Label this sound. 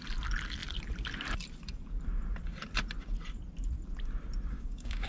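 pouring water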